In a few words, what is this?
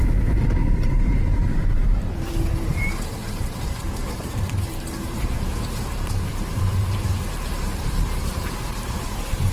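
car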